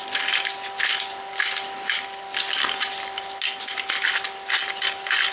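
Three-jaw lathe chuck being worked by hand, its freshly cleaned, still ungreased jaws and scroll giving irregular light metallic clicks and scrapes, a few each second.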